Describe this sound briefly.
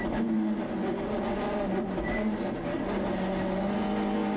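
Peugeot 106 rally car's four-cylinder engine at stage pace, heard from inside the cockpit. The engine note climbs and drops again and again as the car is accelerated through the gears and lifted off for corners. A few brief high chirps cut through the engine.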